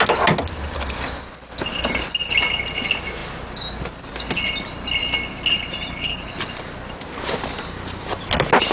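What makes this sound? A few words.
hawk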